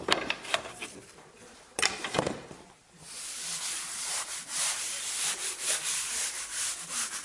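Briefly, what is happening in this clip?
Thin wooden spacer sticks being pulled out and knocking together, with a thin oak veneer sheet brushing over the glued panel.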